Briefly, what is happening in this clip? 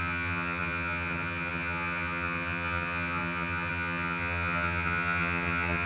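ATV engine running steadily as the quad rides along, its pitch rising and falling slightly.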